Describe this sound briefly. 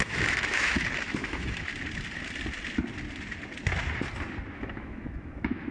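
Fireworks going off in quick succession: a continuous crackling and popping with many bangs.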